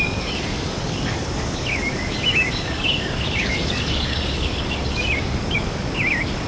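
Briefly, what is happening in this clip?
Many birds chirping in quick, overlapping short calls that come in busier and quieter stretches, over a steady thin high tone.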